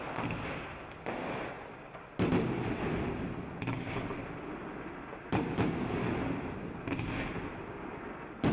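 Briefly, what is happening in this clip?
Several consumer F3 firework cakes firing at the same time: a dense, continuous rattle of launches, bursting breaks and crackle.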